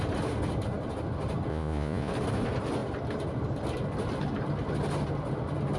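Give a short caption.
Double-decker bus heard from its upper deck while driving along at road speed: a steady engine and road drone, with a few short knocks and rattles from the bodywork.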